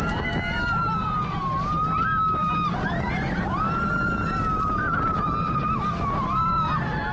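Gold Rush, a Gerstlauer family mine-train coaster, running along its track: a steady low rumble with wind on the microphone, and long high wavering tones that rise and fall over it.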